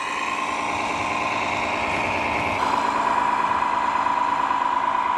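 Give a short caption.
Radio-controlled model MAN truck driving: a steady whining motor hum with engine-like harmonics, whose pitch rises and falls as it speeds up and slows, and which changes abruptly several times.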